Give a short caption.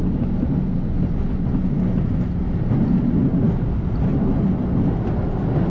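Cockpit noise of a Falcon 900C business jet landing: a steady rush of air and engine noise over the threshold.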